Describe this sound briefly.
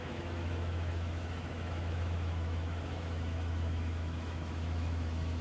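Heavy diesel truck engines running at low revs close by, a deep steady hum.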